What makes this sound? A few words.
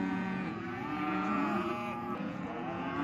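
cattle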